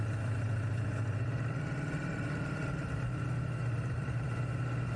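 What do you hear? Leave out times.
Ducati Multistrada V4S's V4 engine running at low revs.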